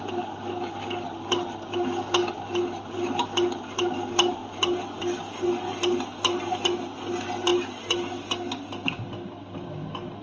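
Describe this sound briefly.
SilverCrest SBB 850 D1 bread maker kneading dough: its motor hums steadily while the paddle turns the dough ball, with regular soft knocking throughout.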